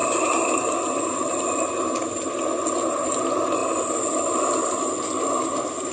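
Broth with pork cracklings boiling in a rice-cooker pot, a steady bubbling hiss.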